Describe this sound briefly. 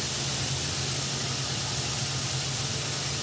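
Pork belly frying in oil in a wok, a steady sizzling hiss over the constant low hum of the induction cooktop's cooling fan.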